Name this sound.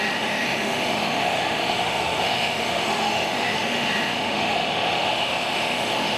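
table saw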